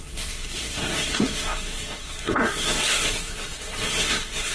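Clear plastic bag crinkling and rustling as it is handled and pulled open, in irregular crackles, the sharpest about two and a half seconds in.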